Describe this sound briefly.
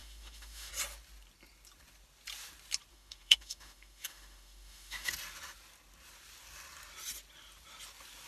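A person biting and chewing a slice of pizza close to the microphone.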